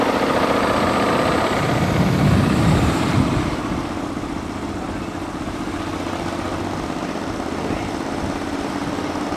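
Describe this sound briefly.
A motor vehicle's engine running at road speed.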